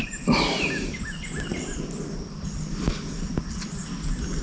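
A short run of quick bird chirps about half a second in, over a faint outdoor background, with a couple of sharp clicks, one at the start and one about three seconds in.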